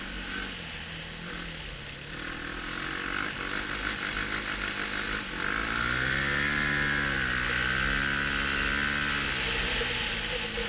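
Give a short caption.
Sport quad (ATV) engine heard from on board while riding, its pitch rising and falling several times as the throttle is opened and closed.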